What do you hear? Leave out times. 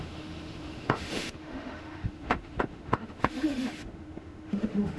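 A chef's knife chopping on a wooden cutting board, cutting through kimchi, mushrooms and potato.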